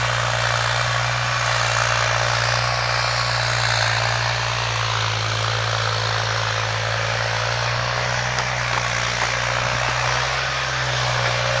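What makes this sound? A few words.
engine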